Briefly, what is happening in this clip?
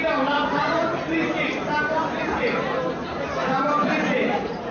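Indistinct chatter of many people talking at once in a large hall, with no single clear voice.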